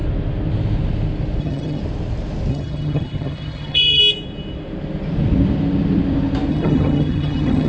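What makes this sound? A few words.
excavator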